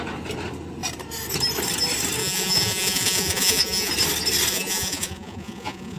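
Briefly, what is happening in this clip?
Hitachi crawler excavator's diesel engine running steadily as the machine digs and levels soil.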